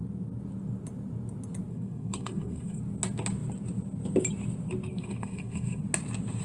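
Scattered light clicks and clinks of a glass bottle and its glass tube being handled and set down on a workbench, over a steady low hum.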